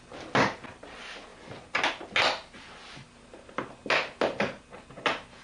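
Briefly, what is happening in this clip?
Hard-shell plastic suitcase being pressed shut and its latches snapped closed.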